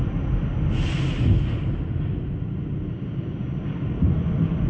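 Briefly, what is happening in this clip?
R46 subway car humming while it stands in the station.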